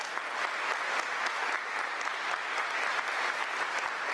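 Audience applauding steadily, the dense clapping of a roomful of people at the close of a speech.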